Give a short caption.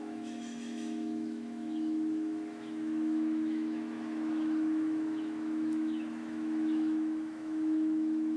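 Singing bowls ringing in long sustained tones that pulse slowly as they sound together.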